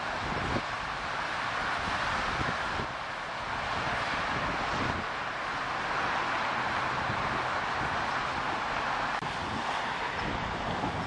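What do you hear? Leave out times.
Steady hiss of freeway traffic passing below, with wind gusting on the microphone.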